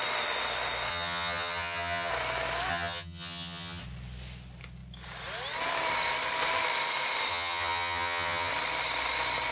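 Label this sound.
chainsaw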